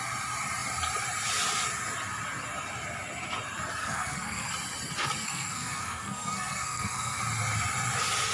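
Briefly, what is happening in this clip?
Wet, squelching rustle of salted raw sea cucumbers being stirred by hand in a plastic crate, over a steady hiss, with two brief swells of rustling and a couple of soft clicks.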